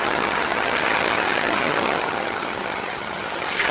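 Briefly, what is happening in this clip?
Sea surf washing ashore.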